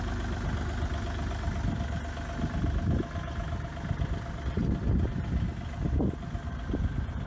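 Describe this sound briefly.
Bobcat E35 compact excavator's diesel engine idling steadily.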